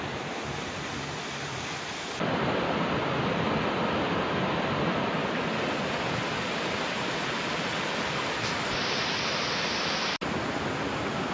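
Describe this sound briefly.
Steady rush of water in a rocky mountain stream with a small cascade.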